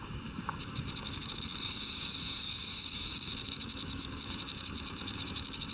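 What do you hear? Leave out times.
Prairie rattlesnake shaking its tail rattle.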